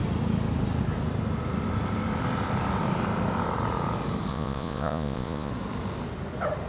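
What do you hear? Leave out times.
Street traffic.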